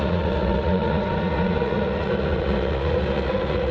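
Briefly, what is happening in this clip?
Bobcat 2410 loader's engine running steadily as the loader travels at road speed, about 20 mph, heard from inside the cab.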